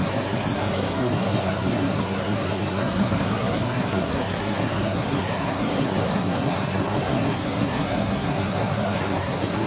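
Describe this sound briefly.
Steady machine noise: an even hiss with a low hum under it, unchanging throughout.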